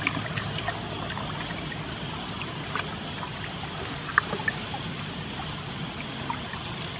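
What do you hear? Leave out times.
Shallow muddy water sloshing and lapping around people wading and feeling along the bottom for fish by hand, with small scattered splashes and drips.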